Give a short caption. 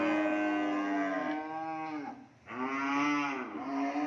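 Young cattle mooing.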